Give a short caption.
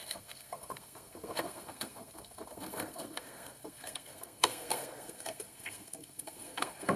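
Irregular plastic clicks, knocks and rubbing from a PCM wiring-harness connector being worked by hand, its locking lever flipped and the plug wiggled while it stays stuck.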